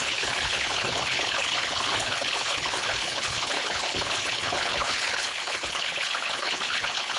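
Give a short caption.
Food deep-frying in hot oil: a steady, dense crackling sizzle that holds throughout.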